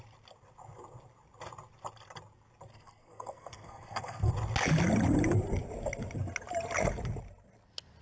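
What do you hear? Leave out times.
Water lapping against a sea kayak.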